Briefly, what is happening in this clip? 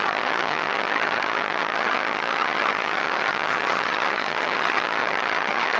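Large audience applauding, a dense, loud, unbroken clapping that holds at one steady level.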